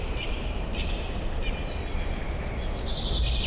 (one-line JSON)
{"title": "ex Soviet military base, Vogelsang - inside abandoned cinema", "date": "2017-06-16 12:25:00", "description": "ex Soviet military base, Garnison Vogelsang, forest sounds heard inside former cinema / theater\n(SD702, MKH8020)", "latitude": "53.05", "longitude": "13.37", "altitude": "56", "timezone": "Europe/Berlin"}